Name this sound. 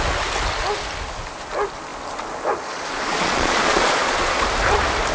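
ocean waves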